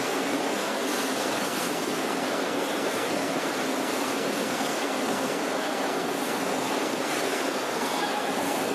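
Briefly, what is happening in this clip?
Cassava dry sieve, a rotating mesh drum, running steadily with its feed belt conveyor. A continuous mechanical rumble with a steady hum, and irregular clatter from cassava roots tumbling inside the drum.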